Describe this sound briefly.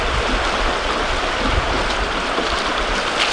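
Fast river current rushing steadily past a boat, with wind buffeting the microphone in uneven low gusts.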